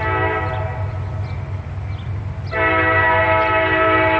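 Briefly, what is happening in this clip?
EMD SD50 locomotive's multi-chime air horn sounding a grade-crossing signal: a long blast, a short one.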